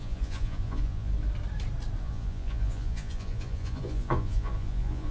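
Kitchen knife cutting lime halves on a plastic cutting board: scattered light ticks and taps of the blade on the board, over a steady low rumble. A short call sounds once about four seconds in.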